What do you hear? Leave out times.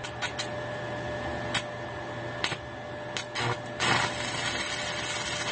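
Stick welding on a steel motorcycle swing arm. The arc crackles in short strikes.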